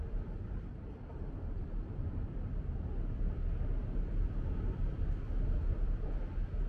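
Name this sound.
traffic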